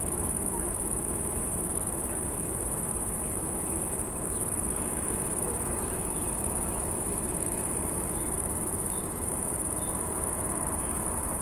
Unnamed Road, Praha, Česko - Crickets in forest park Letňany
Crickets in the city on summer evening. Cars in the background.
Zoom H2n, 2CH, handheld.